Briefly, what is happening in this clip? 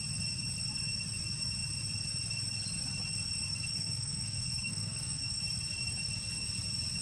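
Steady low rumble under a constant high-pitched whine with overtones, unchanging throughout.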